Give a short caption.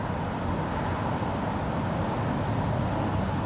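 Steady hum of road traffic below, a constant wash of passing cars with no single vehicle or event standing out.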